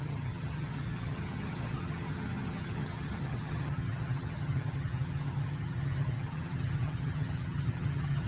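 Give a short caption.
Motor vehicle engine running.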